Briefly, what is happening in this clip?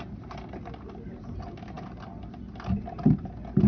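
Light, irregular clicks and taps as small objects are handled by hand.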